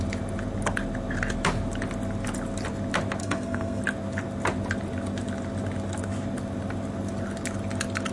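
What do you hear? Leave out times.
Toy Manchester Terrier chewing and crunching a raw meaty bone: irregular wet crunches and sharp clicks.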